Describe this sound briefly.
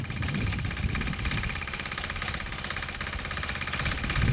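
A small engine running steadily, with a rapid, even pulse.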